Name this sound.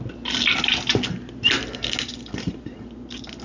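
squeeze bottle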